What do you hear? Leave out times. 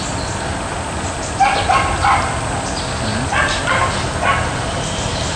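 A dog yipping.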